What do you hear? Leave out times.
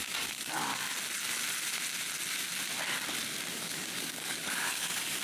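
Chopped carrot and capsicum sizzling in hot oil in a pan on a portable gas-canister stove, a steady hiss with faint pops.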